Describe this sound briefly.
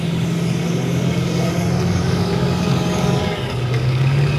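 Amphibious assault vehicle's diesel engine running with a steady low drone, growing louder as the tracked vehicle comes through the shallows toward the beach.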